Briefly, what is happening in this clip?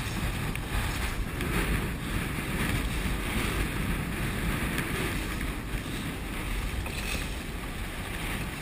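Water slapping and lapping against a kayak hull in light chop.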